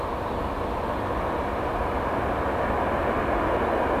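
Airbus A380 on final approach with landing gear down, its four jet engines giving a steady noise with a faint whine, growing louder as it comes closer.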